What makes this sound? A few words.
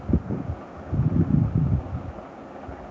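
microphone noise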